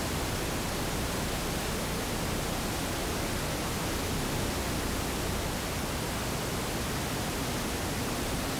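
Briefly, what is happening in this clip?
Loud, steady hiss of static with nothing else audible: the audio track carries only noise instead of the gym's sound.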